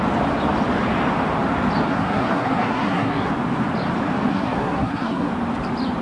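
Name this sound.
outdoor ambience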